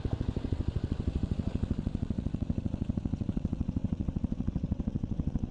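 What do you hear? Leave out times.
Helicopter flying overhead, its rotor beating loudly in a fast, even pulse.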